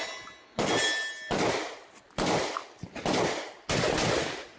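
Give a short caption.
Del-Ton Sierra 316 AR-15 rifle in 5.56/.223 firing double-tap drills.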